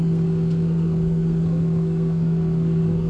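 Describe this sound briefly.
Steady drone of a Boeing 737-700's CFM56-7B jet engines heard inside the passenger cabin, a constant low hum with a fainter higher tone over even rushing noise.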